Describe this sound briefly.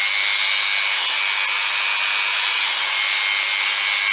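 Small electric finger belt sander running steadily, its narrow belt sanding the inside curve of a wooden mud guard.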